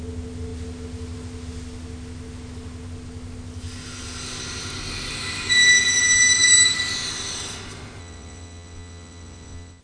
Sound effects > Other
Bowing metal stairs with cello bow 4
Bowing the metal part of the staircase in our apartment building. It's very resonant and creepy.
atmospheric, bow, eerie, effect, fx, horror, metal, scary